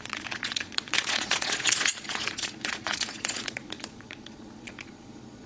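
A clear plastic bag of metal brackets, bolts and nuts being handled: the plastic crinkles and the metal pieces clink against each other. It is busiest in the middle and dies away after about four seconds.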